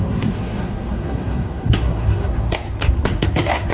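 A quick run of about ten sharp plastic clicks and knocks in the second half as a plug-in socket tester is pushed into a wall socket and the socket's switch is pressed, with a dull thump a little before, over a low steady hum.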